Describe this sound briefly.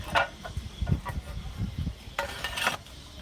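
Tile pieces being handled and set upright, with a few short knocks and scrapes over a steady low rumble.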